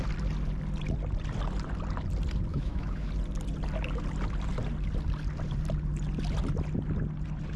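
Kayak paddling: the blades of a double-bladed paddle dip and splash in the water, with irregular drips and trickles between strokes, over a steady low rumble.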